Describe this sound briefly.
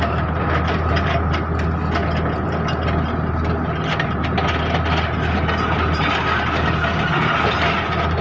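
Kubota mini excavator's diesel engine running steadily under load, with a constant high whine over the low engine hum, as its bucket works through crushed coral rock, giving scattered scrapes, clicks and crunches.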